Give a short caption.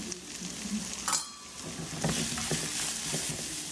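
Chopped onion, tomato and bell pepper coated in ground spices sizzling in oil in a nonstick frying pan, stirred with scraping clicks of the spoon and spatula against the pan. The masala is frying fairly dry, before any water goes in.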